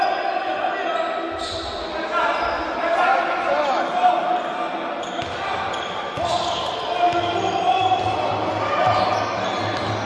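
Basketball bouncing on a hardwood court in a large, echoing sports hall, with players and spectators calling out over the game.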